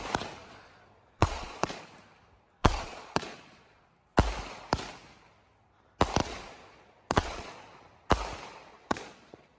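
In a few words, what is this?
firework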